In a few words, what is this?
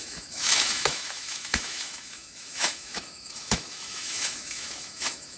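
sickle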